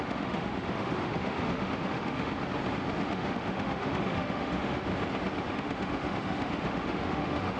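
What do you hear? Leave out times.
Hydraulic breaker hammer on a Caterpillar 345D L excavator pounding reinforced concrete: a rapid, unbroken rattle of blows that holds steady throughout.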